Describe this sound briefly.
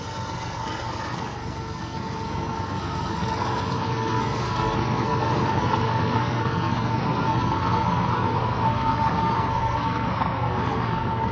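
BNSF diesel freight train running steadily: a constant engine hum under a steady high whine, with no horn or speech.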